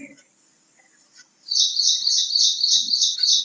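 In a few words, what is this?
bird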